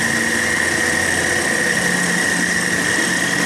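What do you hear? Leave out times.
Homemade lathe milling attachment running, its motor-driven end mill cutting into a metal bar held in the lathe chuck: a steady high whine over even machine noise.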